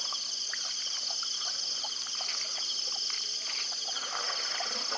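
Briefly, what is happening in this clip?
Steady night chorus of insects with a high pulsing trill, over irregular wet lapping and splashing from a leopard drinking at the water's edge.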